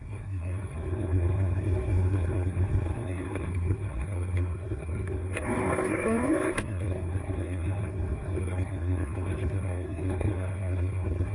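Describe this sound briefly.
Engine of an airsoft combat vehicle running steadily as it drives along, with a deep low rumble.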